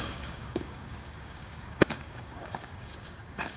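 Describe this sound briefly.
Softball pitching practice: scuffing steps on a dirt infield and short sharp pops of the ball landing in a leather glove.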